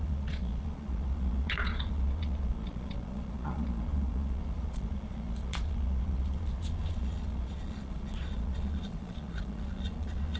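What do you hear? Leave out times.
Metal offset spatula spreading and scraping Swiss meringue buttercream around a layer cake.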